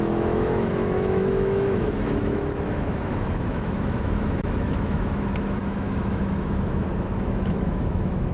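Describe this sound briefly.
Ford Mustang Shelby V8 with its factory stock exhaust, heard from inside the cabin while driving.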